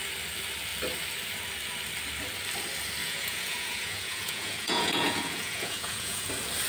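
Masala paste sizzling steadily in a kadai as fried paneer cubes are tipped in from a steel bowl. Two sharp metal clanks come about four and a half seconds in.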